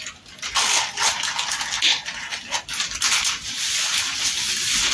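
Plastic bag worn as a glove crinkling and scratching as a hand rubs hair relaxer cream through short hair, in quick irregular strokes with a sharper rustle about two seconds in.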